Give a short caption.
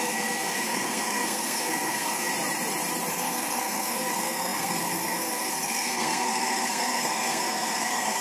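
Large vertical band saw running steadily as a log is fed through it on the mill table: a constant high-pitched hiss over a hum of several steady tones.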